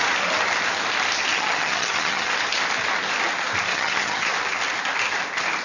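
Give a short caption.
Theatre audience applauding.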